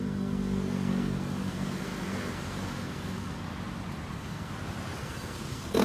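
Steady road traffic noise from passing cars, with a low engine hum in the first couple of seconds that fades. Near the end a louder sound with a steady low hum comes in abruptly.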